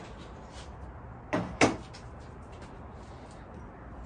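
Two short knocks about a quarter second apart, the second the louder: hard fired ceramic being set down and handled.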